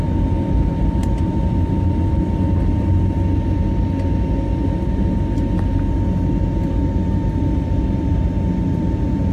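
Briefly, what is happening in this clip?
Jet airliner cabin noise during the climb after takeoff: a steady low rumble of the engines with a constant whine above it.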